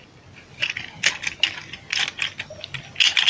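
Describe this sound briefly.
Irregular light clicks and rattles of a plastic switchboard plate and the 2-in-1 socket fitted in it being handled.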